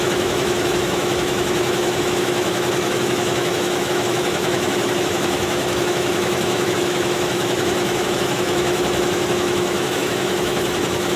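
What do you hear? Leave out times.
Several multi-needle commercial embroidery machines running together: a steady, dense mechanical clatter of stitching with a steady hum.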